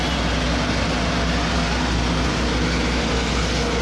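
Steady, loud engine drone with a low hum and an even hiss over it, unchanging throughout.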